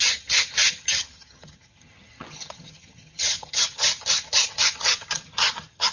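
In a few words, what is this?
screwdriver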